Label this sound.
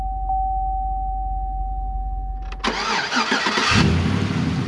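car engine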